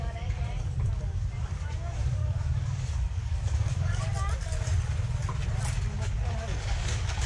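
Open-air market ambience: scattered voices of vendors and shoppers talking over a steady low rumble.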